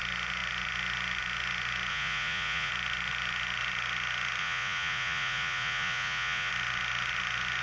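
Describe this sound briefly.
A steady hiss with a low hum underneath, unchanging throughout.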